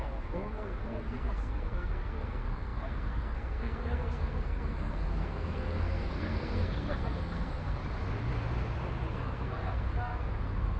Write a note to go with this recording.
walking in the street, Binaural recording, Zoom H6+ Soundman OKM II